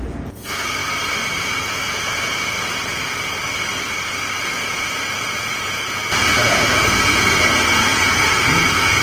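Electric espresso grinder running, grinding coffee beans into a dosing cup: a steady motor whine with grinding noise that starts about half a second in, gets louder about two-thirds of the way through, and stops abruptly near the end.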